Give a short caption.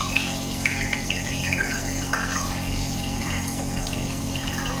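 Aquarium aeration bubbling: a stream of air bubbles rising and breaking at the water surface, giving a continuous, irregular bubbling and trickling. Under it runs a steady low hum from the tank's pump.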